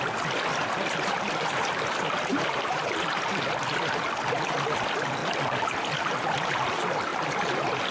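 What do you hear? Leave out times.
Steady, even rushing-water noise like a flowing stream, serving as the masking background bed that hides a subliminal's sped-up affirmations.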